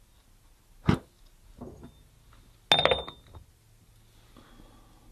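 A sharp puff of breath blowing out a candle about a second in, then a sharp glass clink with a brief ringing at about three seconds as a lid goes onto a glass jar candle.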